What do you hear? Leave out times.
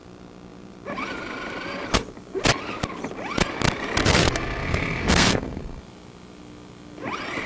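The Axial SCX10 Deadbolt RC crawler's electric motor and drivetrain whine steadily as it drives, picked up by its onboard microphone.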